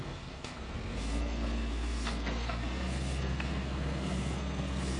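Kobelco mini excavator's diesel engine running, easing off briefly and then picking up about a second in as the hydraulics work the bucket, with a few sharp knocks.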